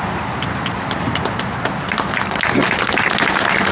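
Audience applauding outdoors. Scattered claps begin about halfway through and build into steady clapping by the end.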